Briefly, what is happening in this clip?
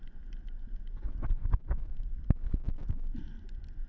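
Muffled underwater sound picked up through a GoPro's waterproof housing on a pole: a steady low rumble of water moving around the camera.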